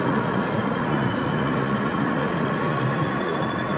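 Sound-equipped O gauge model diesel locomotive's engine sound from its onboard speaker: a steady drone with held high whining tones.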